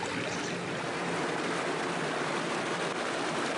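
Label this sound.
stream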